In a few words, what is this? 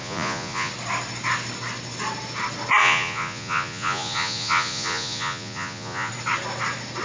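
dog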